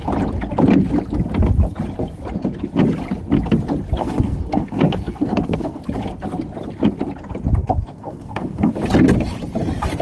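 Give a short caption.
A pair of wooden oars rowing a small Shellback dinghy.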